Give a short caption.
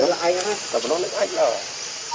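Macaques calling: a run of short, wavering high squeals.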